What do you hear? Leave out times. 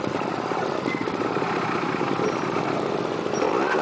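Trials motorcycle engine running throughout as the rider works over a rock section.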